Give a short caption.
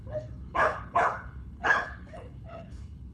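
A dog barking in short clusters of two to four barks, repeated several times with pauses between, over a steady low hum.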